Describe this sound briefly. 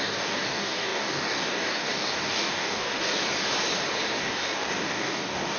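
Steady rushing roar of fish-processing plant machinery.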